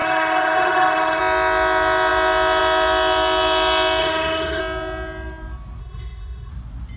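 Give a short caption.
Burlington Northern 5383 diesel locomotive sounding its multi-chime air horn in three blasts.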